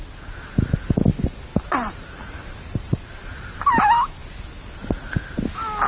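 Young baby waking, making three short cooing squeals about two seconds apart, the last one the loudest, with soft knocks and bumps in between.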